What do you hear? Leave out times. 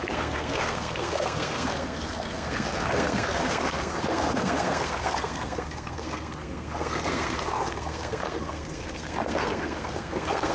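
Water sloshing and splashing around an angler's waders as he wades through shallow water.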